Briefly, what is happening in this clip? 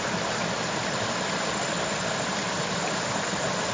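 Shallow mountain stream running over rocks: a steady rush of water.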